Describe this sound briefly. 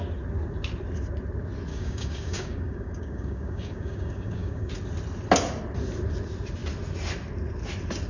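Sparse metallic clinks and knocks of hand tools and parts during transmission removal.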